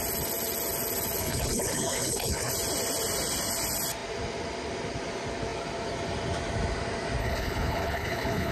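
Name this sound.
laser engraver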